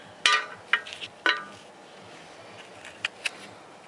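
Metal parts clinking: three sharp clinks about half a second apart, each ringing briefly, then two faint ticks near the end. It is a broken needle-bearing shell from the front hub being handled and set down on the metal housing.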